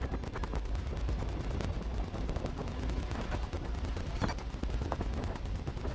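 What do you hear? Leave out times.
Many fish splashing and thrashing at the surface of a crowded net, a dense patter of short splashes and knocks over a heavy low rumble.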